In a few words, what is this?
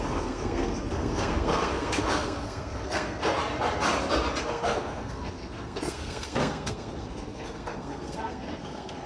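roller coaster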